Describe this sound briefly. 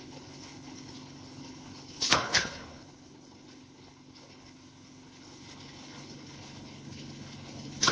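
Pneumatic nail gun firing nails through PU faux-stone panels into an OSB wall.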